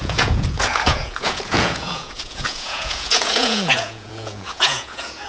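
A man's drawn-out pained groan, falling in pitch about three and a half seconds in, from the burn of very hot sauce. Before it come shuffling and knocking noises of people moving about.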